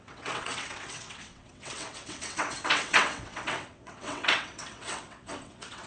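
Metal screws and nuts being handled, clinking and rattling against each other in irregular bursts, loudest around the middle.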